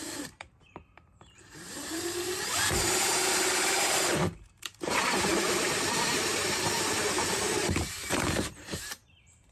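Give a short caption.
A series of short, quick scraping strokes as burrs are cleaned off the cut edges of a plastic bin.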